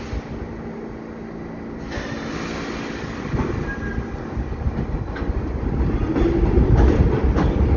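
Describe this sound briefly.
R46 subway train pulling out of an elevated station.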